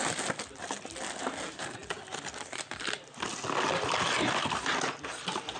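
Plastic shrink wrap from a trading-card box being peeled off and crumpled by hand. The crinkling comes in irregular bursts and is loudest at the very start and again about three and a half seconds in.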